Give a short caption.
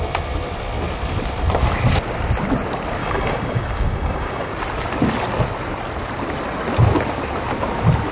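Wind buffeting the microphone and water splashing around a small fishing boat on a choppy sea.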